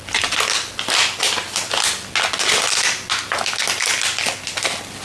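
Crinkling of a small plastic packet as a TS100 soldering-iron tip is handled and taken out of it, a run of irregular crackles that thin out near the end.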